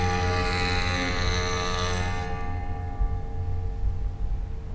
Sound effects > Other
Bowing metal stairs with cello bow 7
Bowing the metal part of the staircase in our apartment building. It's very resonant and creepy.
atmospheric, bow, eerie, effect, fx, horror, metal, scary